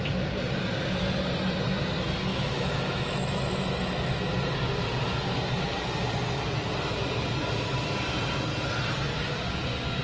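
Steady running noise of an airport apron bus heard from inside the cabin as it drives across the tarmac: a constant low drone with a faint high whine above it.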